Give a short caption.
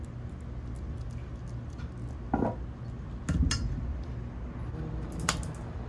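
A handful of light clicks and knocks from the scooter's handlebar and brake lever being handled and tilted, over a faint low hum.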